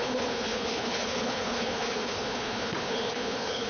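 Honeybees buzzing steadily around an open hive, a continuous low hum, with one sharp click about three seconds in.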